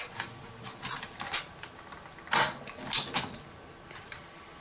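A laptop's Seagate hard drive in its metal bracket being pried loose and lifted out of its drive bay: a handful of sharp clicks and light knocks of metal against plastic, the loudest about two and a half seconds in.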